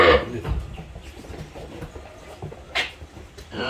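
Dairy cow mooing: one long moo ends about half a second in with its pitch falling away, and another moo starts near the end. A single sharp click comes in between.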